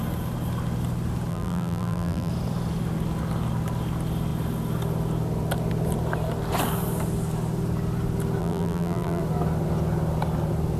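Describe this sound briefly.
A motor's steady low hum with several even tones.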